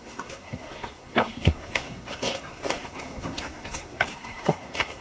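Eating by hand: irregular soft, wet clicks and smacks of fingers mixing curry and rice on plates, and of chewing.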